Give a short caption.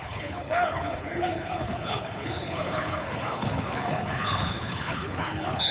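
Echoing gym noise at a youth basketball game: many voices chattering, with a basketball bouncing on the hardwood floor at times and a few short high-pitched tones.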